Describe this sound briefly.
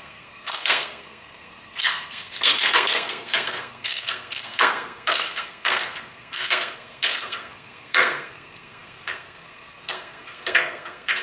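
Ratchet wrench clicking in quick repeated strokes, in bursts with short pauses, as mounting bolts are tightened down.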